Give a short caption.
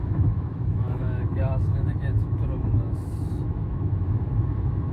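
Steady low road rumble of a car driving at highway speed, heard from inside the cabin: tyre and engine noise.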